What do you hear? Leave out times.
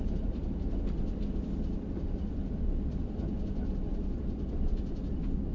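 Running noise inside a JR Hokkaido KiHa 182-500 diesel railcar, heard from a passenger seat: a steady low rumble of wheels on rail with the DML30HSJ direct-injection V12 engine off power as the train slows, with faint scattered clicks.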